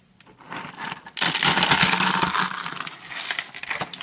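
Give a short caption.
Dry carved soap shavings and curls crunching and crackling as hands crush and rub them in a pile.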